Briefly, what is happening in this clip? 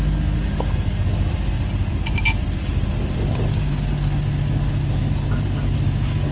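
A steady low mechanical hum.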